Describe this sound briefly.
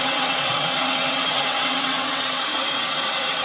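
CNC router's two spindles engraving letters into a wooden sheet: a steady high whine over a hiss of cutting and rushing air.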